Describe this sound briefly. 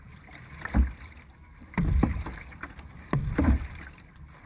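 C1 sprint canoe being paddled at race pace, heard from a bow-mounted camera.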